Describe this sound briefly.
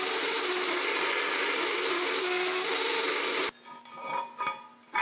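Belt grinder running as grooves are ground across a steel billet to cut a ladder pattern.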